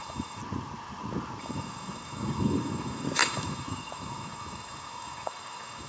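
A golf iron striking the ball on a full fairway swing: one sharp, short crack about three seconds in, against near silence.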